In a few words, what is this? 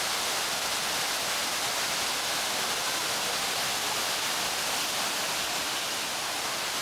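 waterfall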